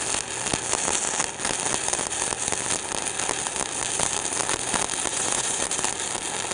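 Stick-welding arc: a flux-coated electrode burning against steel plate at 160 amps, a steady crackling sizzle with small pops.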